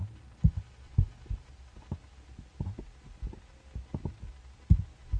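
Computer mouse clicks picked up by a desk microphone: soft, irregular low thumps at uneven spacing, over a faint low hum.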